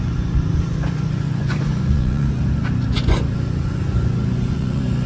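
A steady low motor hum throughout, with a few faint clicks and a brief scrape a little after two and a half seconds in.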